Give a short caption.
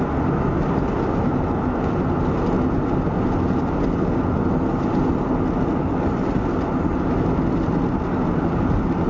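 Steady road and engine noise inside the cabin of a car driving on a highway.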